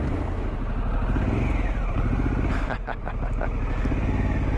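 Harley-Davidson Pan America 1250's V-twin engine running under way through a Screaming Eagle aftermarket exhaust, with a quick run of short crackles about three seconds in.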